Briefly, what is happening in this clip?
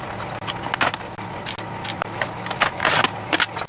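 Irregular small clicks, taps and scrapes of a screwdriver and loose screws on the plastic underside of a Toshiba Satellite L505D laptop as its back panel screws are taken out, over a faint steady hum.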